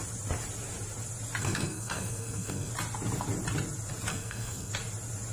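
Pressure cooker on a gas stove hissing steadily, a sign that it has come up to pressure. A few light clicks and knocks come from handling the pot, in a cluster about two seconds in and then singly up to about five seconds in.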